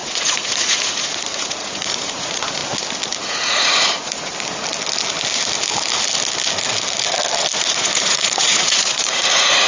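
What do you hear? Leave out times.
Blowing into a handheld bundle of dry grass and oak leaves around a char cloth ember, to coax it into flame.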